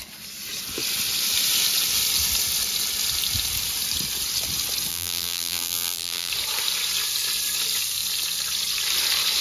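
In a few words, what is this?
frying fish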